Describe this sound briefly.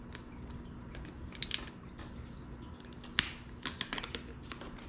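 Small sharp clicks and scratches of a pointed tool being drawn along a cardboard box to slit its tape seals.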